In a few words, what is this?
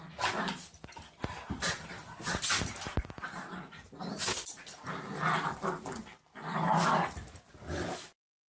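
dog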